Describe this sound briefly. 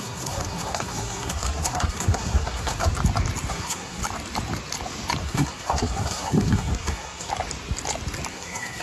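American Staffordshire bull terrier gnawing a giant raw marrow bone cut in half: irregular clicks and knocks of teeth on bone.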